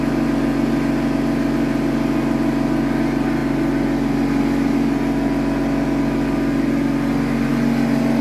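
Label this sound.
motor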